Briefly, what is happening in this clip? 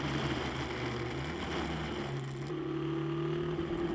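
Formula Ford race car's four-cylinder Ford Kent engine, heard from the cockpit at full throttle.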